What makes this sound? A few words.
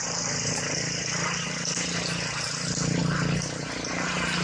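monkey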